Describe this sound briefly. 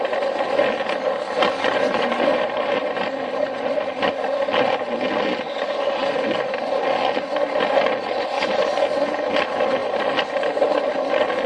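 Thomas Plarail toy train's small battery motor and gears whirring steadily as it runs, with frequent irregular clicks from its wheels crossing the plastic track joints, heard close up from on board the train.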